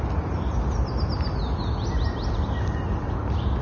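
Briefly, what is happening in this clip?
Small songbirds chirping over steady outdoor background noise: a few short high calls.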